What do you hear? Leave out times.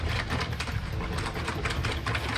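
Wire balloon whisk beating kakiage tempura batter (flour and egg water) in a metal mixing bowl.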